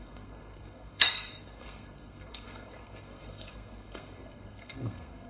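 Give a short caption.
Table eating sounds: a few light clicks of a spoon and dishes.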